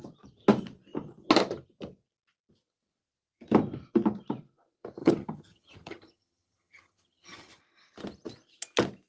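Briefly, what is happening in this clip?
Hands working on a portable inverter generator: irregular thunks, knocks and clicks of parts being handled and fitted, coming in several clusters with short pauses between.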